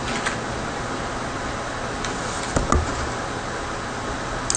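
A few faint computer keyboard clicks and one sharp key click about three seconds in, over a steady hiss.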